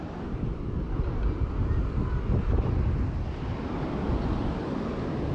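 Surf breaking on the beach, with wind buffeting the GoPro's microphone in a steady, fluttering low rumble.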